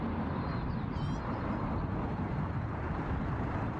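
Double-decker bus driving along a city road: steady engine and road noise.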